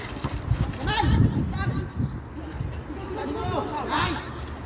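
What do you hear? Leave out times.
Players' voices calling out on an outdoor basketball court, over a steady low rumble.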